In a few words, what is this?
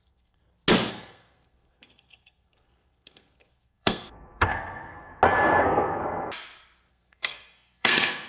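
hammer and chisel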